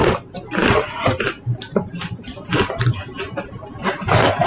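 Rustling and crinkling of takeout chicken-box packaging as the chicken pieces are handled, a run of short scratchy noises with a few sharper clicks.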